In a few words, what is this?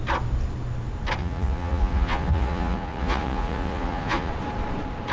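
clock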